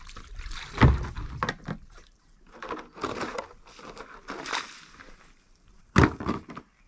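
Irregular knocking and scraping noises with two heavier thuds, one about half a second in and a louder one near the end.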